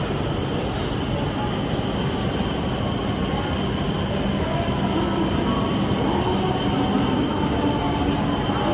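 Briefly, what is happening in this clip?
E7-series Shinkansen pulling into a station platform: a rumble of wheels on rail that grows slightly louder as it nears.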